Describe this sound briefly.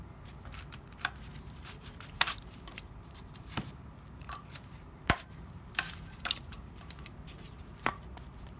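C.H. Hanson self-adjusting locking long-reach C-clamp worked by hand: irregular sharp metallic clicks and snaps as its locking handle is squeezed shut and released, clamping and unclamping blocks of wood.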